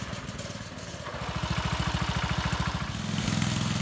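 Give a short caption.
Small engine of a red garden tractor running, its exhaust coming out through an upright stack, with an even beat of firing pulses.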